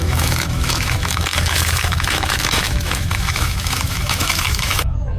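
Plastic wrapper of a Nature Valley Crunchy granola bar crinkling in the hand, as the crumbled bar is shaken out of it. The crackling is dense and irregular and cuts off suddenly about five seconds in.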